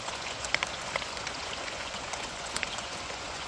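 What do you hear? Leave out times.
Steady rain falling, with many sharp individual drops pattering close by.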